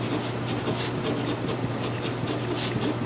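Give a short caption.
Pen writing on paper: faint, irregular scratching strokes as words are written out by hand.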